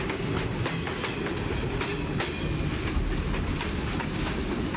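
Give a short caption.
Freight cars rolling directly over the rails, heard from between them at track level: a steady heavy rumble with many sharp clacks from the wheels.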